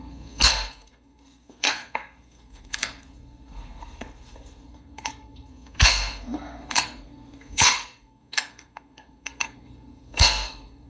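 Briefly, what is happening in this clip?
Two claw hammers striking both sides of a locked Master Lock padlock at once to try to rap it open.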